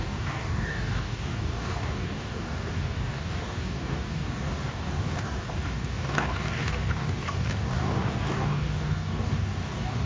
Beach for Dogs, Gdańsk, Poland - (845 AB DPA) Calm waves at the beach for dogs
Recording of waves at the beach. This has been done simultaneously on two pairs of microphones: MKH 8020 and DPA 4560.
This one is recorded with a pair of DPA 4560, probably not a precise AB with mic hanging on the bar, on Sound Devices MixPre-6 II.
województwo pomorskie, Polska, October 2021